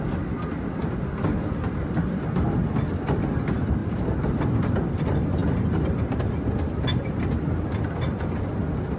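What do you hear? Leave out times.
Taipingshan forest railway's small tourist train (bong-bong car) running along its track.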